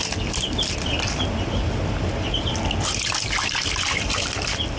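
Shallow tank water sloshing, splashing and trickling as a hand stirs through a net of angelfish. The splashes come irregularly, busier about three seconds in.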